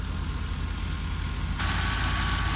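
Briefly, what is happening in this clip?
Tractor diesel engine running steadily under load as it drives a wheat thresher: a low engine drone with a steady higher whine over it from the turning machinery.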